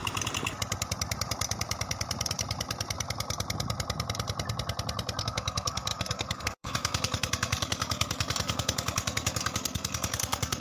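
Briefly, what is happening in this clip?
Old stationary diesel engine running a tubewell pump at a steady speed, its exhaust beating in a rapid, even rhythm.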